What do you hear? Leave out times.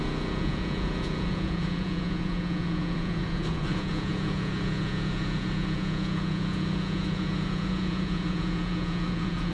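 Chevrolet stock car's V8 engine running hard at racing speed, heard from inside the stripped-out cockpit; the engine note is loud and steady, dipping and rising a few times.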